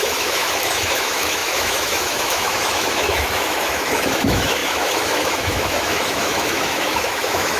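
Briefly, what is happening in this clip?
Muddy floodwater rushing steadily down a road, a continuous stream-like rushing.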